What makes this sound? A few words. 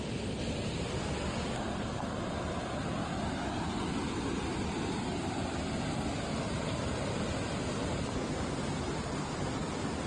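dam water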